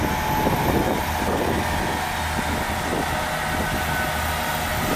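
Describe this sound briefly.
South Western Railway class 159 diesel multiple unit departing, its underfloor diesel engines running under power.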